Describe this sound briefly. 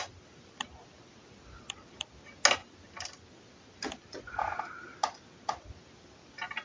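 Irregular faint clicks and taps of small plastic toy-train parts being handled and fitted together: blue wheelsets pressed into the black chassis of a Gordon tender and the tender body snapped on.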